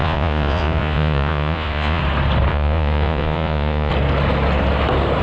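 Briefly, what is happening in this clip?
Wind buffeting the microphone with a steady low rumble, over choppy water lapping against a fishing kayak's hull.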